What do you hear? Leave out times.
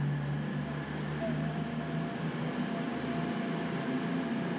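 CrossCountry Class 221 Super Voyager diesel multiple unit pulling away under power.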